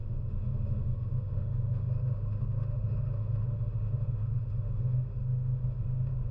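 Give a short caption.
ATV engine running at a steady speed while driving, a constant low drone with no rise or fall in pitch.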